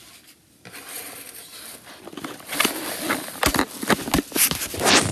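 Handling noise: quiet at first, then light rustling and two sharp knocks, and near the end a loud, low rumble of the phone or camera being moved and rubbed.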